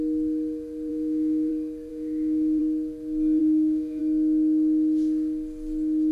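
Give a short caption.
Alchemy crystal singing bowls ringing in two steady, sustained tones while a wooden mallet is rubbed around a bowl's rim.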